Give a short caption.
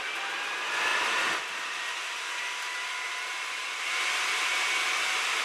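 Fairchild J44 turbojet cranked on a start attempt.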